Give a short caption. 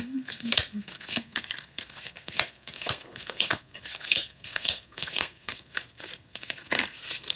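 Round cardboard tea leaf cards being shuffled in the hand and dealt onto a card-covered tabletop: a steady run of sharp clicks and snaps as the cards are flicked and set down.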